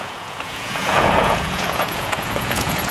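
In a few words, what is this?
truck engine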